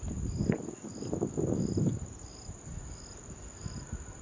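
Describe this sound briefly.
Insects in the grass.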